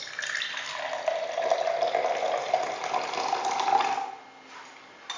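Milk poured in a steady stream into a glass French press carafe for about four and a half seconds, then stopping suddenly. A single light click near the end as the lid is set on.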